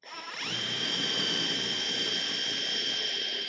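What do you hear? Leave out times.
Cordless Festool drill running steadily with a high whine as it bores holes for threaded inserts in a pine board.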